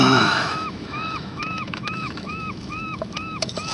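A short, loud vocal exclamation falling in pitch. About half a second in, a run of evenly spaced high squeaks follows, about two and a half a second, each a brief rise and fall, with faint clicks between them.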